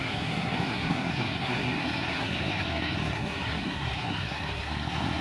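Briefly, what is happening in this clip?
Sonalika DI-50 RX tractor's diesel engine running steadily while it drives a rotavator through a flooded, muddy paddy field.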